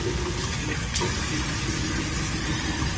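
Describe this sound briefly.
Bathroom sink tap running steadily while a face is rinsed with water from cupped hands, with a small splash or two.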